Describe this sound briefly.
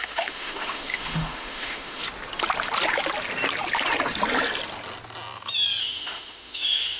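Wilderness ambience.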